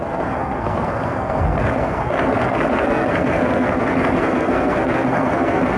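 Rapid automatic gunfire in one long continuous burst. It grows louder over the first two seconds, then holds steady for about four seconds.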